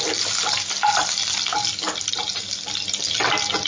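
Oil sizzling in a non-stick kadai with cumin and fenugreek seeds frying in it, while a wooden spatula scrapes and knocks against the pan, with the sharpest knock about a second in.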